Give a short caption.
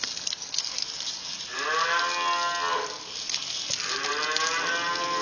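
Cattle mooing: three long, drawn-out moos, the last the longest, over the hiss of a garden hose spraying water.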